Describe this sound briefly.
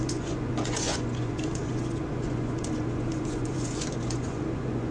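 Light clicks and rustles of a trading card and a rigid plastic top loader being handled as the card is slipped into it, over a steady low hum.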